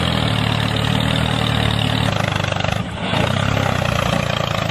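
Tractor engine running steadily at a low idle, with a brief dip about three seconds in.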